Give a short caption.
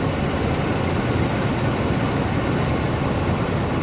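Sulzer diesel engine of a Class 060-DA (LDE2100) diesel-electric locomotive running steadily as the freight train approaches slowly, the rumble growing gradually louder as it nears.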